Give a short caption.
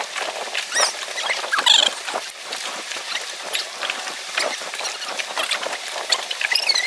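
Many short high-pitched chirps and squeaks, coming irregularly.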